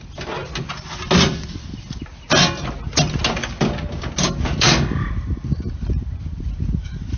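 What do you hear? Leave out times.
Knocks and clanks of galvanized steel hog feeders and wooden boards being shifted and set down, a string of irregular hits with a few sharp bangs among them.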